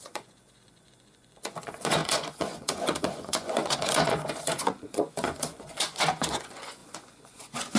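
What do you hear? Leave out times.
Paper trimmer's scoring blade being run along its rail to score cardstock, a rapid clicking rasp in four bouts with short pauses between, one for each side of the card.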